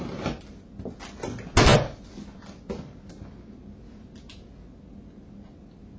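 Cardboard box flaps being pulled open: a short rustle, then a handful of knocks and scrapes, the loudest about one and a half seconds in, with fainter taps afterwards.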